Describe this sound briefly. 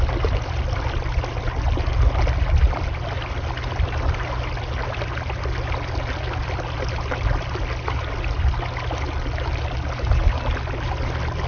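Water running and trickling steadily into a koi pond, with a low rumble underneath.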